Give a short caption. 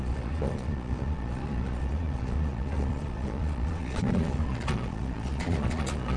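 Scattered knocks and clanks of metal parts being handled inside an opened clothes dryer's lower cabinet.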